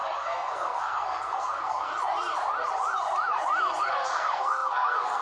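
Siren sounding in a fast up-and-down yelp, about four sweeps a second, over background chatter.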